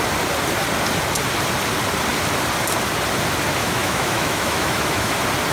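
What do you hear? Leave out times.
A shallow mountain creek rushing fast over a rock slab: a steady, even rush of whitewater.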